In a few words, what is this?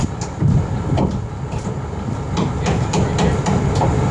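construction knocking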